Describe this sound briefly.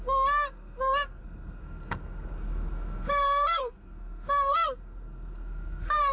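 Goose call blown by a beginner practising: about nine short honks in uneven groups, several ending with an upward crack in pitch.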